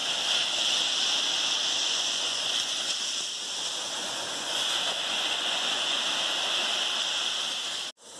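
Small waves breaking and washing up the beach: a steady rushing wash of surf that swells and eases a little, cutting out suddenly for a moment near the end.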